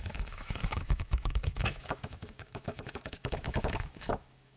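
Fast, aggressive crinkling and scratching of a white printed package held right against a foam-covered microphone: a dense run of sharp crackling clicks over a deep handling rumble, with a short pause near the end.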